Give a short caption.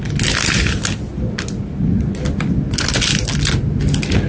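Clear plastic packaging sleeves on makeup brushes crinkling and rustling as gloved hands handle them, in a series of short bursts with quiet gaps between.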